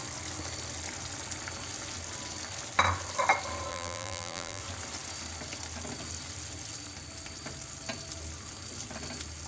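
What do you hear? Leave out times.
Chicken curry simmering and sizzling faintly in a nonstick pan while a wooden spatula stirs and scrapes through it, with small clicks of the spatula.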